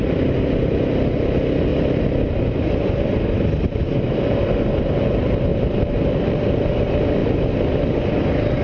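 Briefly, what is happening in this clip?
Kawasaki KLR650's single-cylinder engine running steadily while the motorcycle rides along at an even pace.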